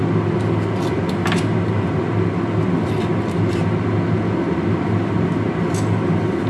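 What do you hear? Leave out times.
Steady low machine hum, from a kitchen fan or appliance.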